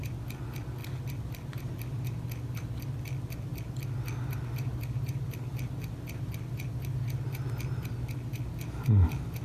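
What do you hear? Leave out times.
Small sharp metal clicks of steel tweezers and a watchmaker's screwdriver against a wristwatch movement being dismantled.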